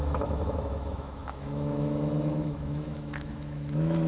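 Straight-piped Mercedes-Benz C240 V6 exhaust running with a steady drone. It swells louder and slightly higher about four seconds in, with a few sharp pops.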